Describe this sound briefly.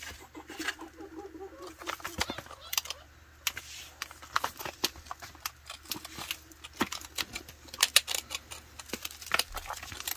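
Chinchilla gnawing and nibbling a seed treat stick: scattered small crunching clicks.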